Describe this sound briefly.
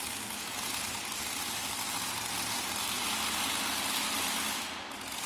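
Modified pulling tractor's engine idling steadily after a pull, a low rumble with a broad hiss over it.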